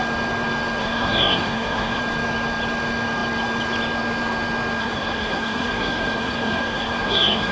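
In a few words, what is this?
bird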